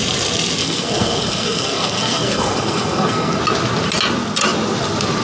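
Corn and cheese sizzling on a flat-top griddle, a steady hiss. From a little past the middle come four or five sharp metal clacks as spatulas strike and scrape the griddle.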